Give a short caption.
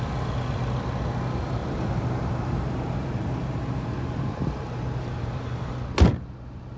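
Range Rover Sport engine idling steadily and super quiet under the open hood.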